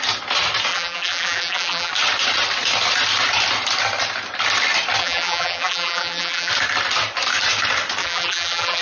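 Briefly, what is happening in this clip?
Marbles rolling and clattering down a plastic marble run: a dense, continuous rattle of small clicks as they drop through the tubes and run along the tracks and funnels.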